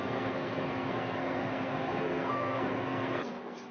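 Monport 40-watt CO2 laser cutter running a cutting pass on cardboard: a steady whirring hum from the machine, with a short higher whine about two and a half seconds in. It cuts off suddenly shortly before the end.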